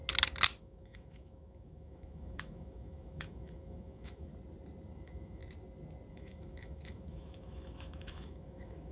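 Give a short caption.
Hands handling a vape cartridge and its cardboard and plastic packaging.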